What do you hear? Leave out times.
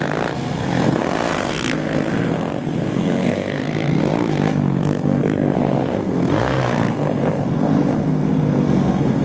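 Many small single-cylinder motorcycle engines, Honda Groms and 50cc pit bikes, running and revving together. Several engine pitches rise and fall over one another without a break.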